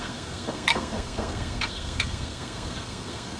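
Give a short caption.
Scattered light metallic clicks and clinks of hand tools and scooter parts being handled during front-fork work, irregular rather than a steady ratchet rhythm, over a low background hum.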